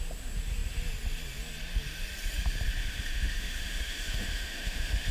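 Muffled underwater sound picked up by a camera submerged in lake water: a steady low rumble with a faint hum that wavers up and down in pitch.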